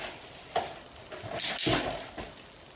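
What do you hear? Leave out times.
Soft scuffs and knocks of a dog stepping in and around an open suitcase.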